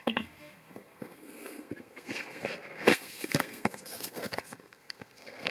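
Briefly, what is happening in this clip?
Irregular light clicks and knocks of handling noise over faint room tone.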